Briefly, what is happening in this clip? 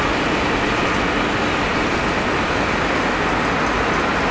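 Steady, even rumble of harbour noise, with no distinct events.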